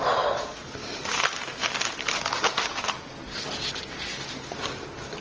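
A heavy breath out, then a paper tissue crinkling and rustling as it is pulled and wiped across the nose and mouth, with a sniff, after eating spicy lamb's head.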